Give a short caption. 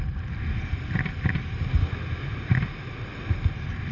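Wind rushing over a skydiver's camera in the air, a steady rush broken by many short low thumps of buffeting, with two brief dips.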